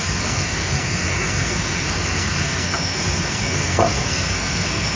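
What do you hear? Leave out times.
Laser cutter with a rotary attachment running, giving a steady machine hum and hiss.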